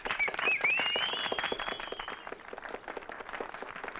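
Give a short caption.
A crowd noise of shrill cries and a whistle over a rapid patter of sharp cracks.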